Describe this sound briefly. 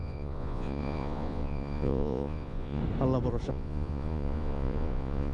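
TVS Stryker 125cc single-cylinder motorcycle running at road speed, its engine and wind noise steady and loud.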